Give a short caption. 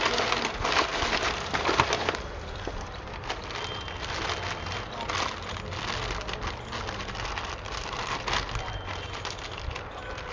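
Paper courier bag and clear plastic wrapping rustling and crinkling in irregular bursts as hands pull a pair of jeans out and unwrap them.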